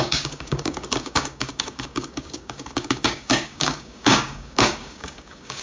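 Fingertips poking and pressing into a sheet of glitter slime, making a quick run of small sticky clicks and pops, several a second, with a few louder pops about three and a half to four and a half seconds in.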